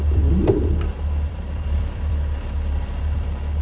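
A car engine idling with a steady low rumble, and one sharp knock right at the end.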